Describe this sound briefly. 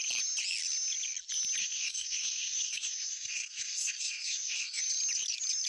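Recorded swiftlet calls from a swiftlet-house lure track, a stereo mix of call sound and roosting sound: dense, continuous high-pitched chirping and twittering with short chirps repeating over and over.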